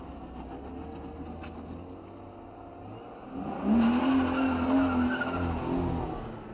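BMW E36 sedan's engine running as the car pulls away, then about three and a half seconds in, revving hard with the tires squealing for about two and a half seconds before fading as the car drives off.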